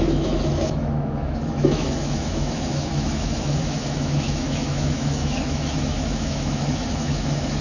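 Bathroom sink tap running into a ceramic basin as hands are washed under it, a steady hiss of water that settles in about one and a half seconds in. A light knock sounds just before the end.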